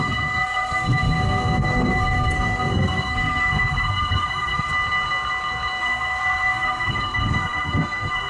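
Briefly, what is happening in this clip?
Level-crossing warning bell ringing steadily while the crossing's barrier arms lower, with an irregular low rumble underneath.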